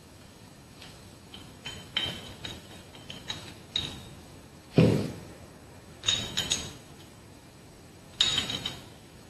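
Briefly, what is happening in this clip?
Metal parts of a dismantled car starter motor clicking and clinking as they are handled and fitted together.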